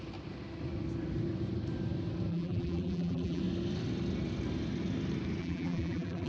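Motor vehicle engine running steadily, a loud low rumble that grows louder about half a second in.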